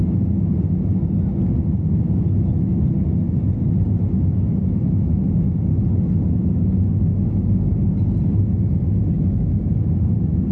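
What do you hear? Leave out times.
Cabin noise of an Airbus jet airliner taxiing on the ground, heard from a window seat: a steady low rumble of engines and rolling wheels, with a faint steady whine.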